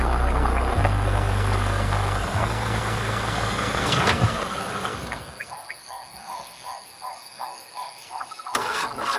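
A car drives up with its engine running and comes to a stop; the engine sound dies away about five seconds in, leaving crickets chirping steadily. A short burst of noise sounds near the end.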